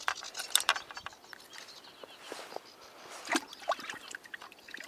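Close-up clicks and rustles of hands handling a small crucian carp and unhooking it, with a quick cluster of sharp clicks in the first second and a few more about three and a half seconds in.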